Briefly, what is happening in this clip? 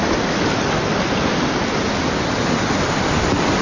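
Rushing whitewater of a river rapid, heard from a kayak running through it, with water splashing against the boat and paddle.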